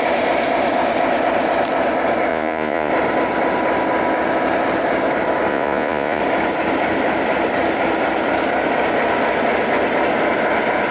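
Serbian Railways series 661 diesel-electric locomotive's EMD two-stroke diesel engine running steadily and loudly at close range, a dense even drone that holds one pitch throughout.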